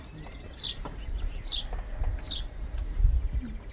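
Short, high bird chirps, about four of them in the first two and a half seconds, over a low background rumble.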